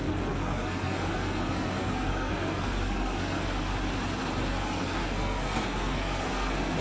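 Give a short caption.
Diesel engine of a Hypac tandem-drum asphalt roller running steadily as the roller drives over fresh asphalt, a constant low hum under an even rumble.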